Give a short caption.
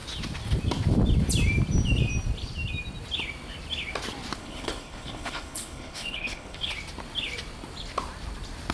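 Tennis balls struck with rackets during a point of hard-court doubles: a few sharp hits.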